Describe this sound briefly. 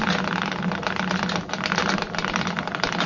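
19th-century wooden treadle spinning wheel running as wool is spun: a dense, rapid clatter over a steady pulsing hum.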